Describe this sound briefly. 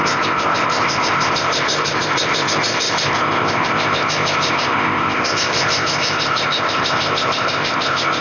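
Homemade wood lathe with a countershaft running steadily with a motor hum.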